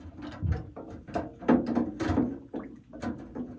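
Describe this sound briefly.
Stihl 044 Magnum's finned cylinder being worked into a stainless-steel ultrasonic parts cleaner's tank of cleaning liquid: an irregular run of metal knocks, clunks and scrapes against the tank and the crankcase half already in it.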